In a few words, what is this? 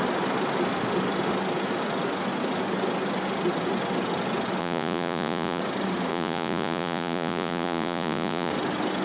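traffic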